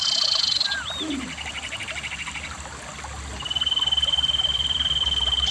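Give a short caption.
Songbirds calling over a shallow stream flowing across rocks.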